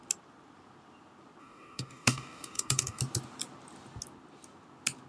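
Keystrokes on a computer keyboard while code is typed: a few scattered taps and a quick run of keys between about one and a half and three and a half seconds in.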